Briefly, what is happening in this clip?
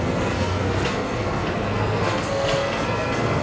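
Tram running along the track, heard from on board: a steady rumble of wheels and motors with a few short clicks as the wheels pass over rail joints and crossings.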